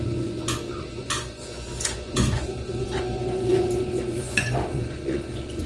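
A metal spoon clicking and scraping against a ceramic plate of rice and stew while someone eats, a handful of sharp, irregular clinks.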